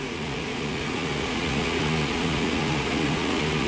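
Steady background hiss with a faint low hum, slowly getting a little louder.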